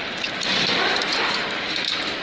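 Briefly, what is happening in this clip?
A handful of faint, sharp clicks and light knocks over low background noise.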